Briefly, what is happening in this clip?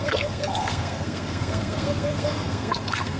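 Many wild birds calling together: quick high chirps and trills over series of short, lower repeated notes.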